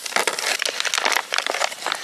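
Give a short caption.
Plastic food packaging crinkling and tearing as it is cut open with a knife, over the crackle of a campfire.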